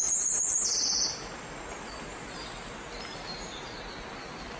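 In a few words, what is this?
bird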